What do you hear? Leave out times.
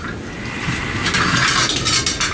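Knives and forks scraping and clinking against plates as two people cut and eat meat at a table.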